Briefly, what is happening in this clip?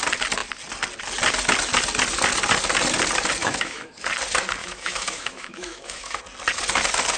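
Small robot moving with its servos and hard body parts rattling and the mounted camera shaking on top: dense, rapid clicking and clattering.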